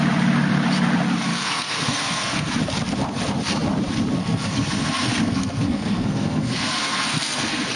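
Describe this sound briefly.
A motorboat running, recorded aboard a moving boat.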